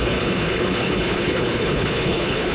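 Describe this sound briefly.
MiG-15's centrifugal-flow turbojet heard from inside the cockpit in flight, under a steady rush of airflow.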